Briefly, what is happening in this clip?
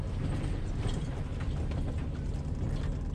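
A vehicle engine running steadily as a low, even hum, with scattered light clicks and rattles over it.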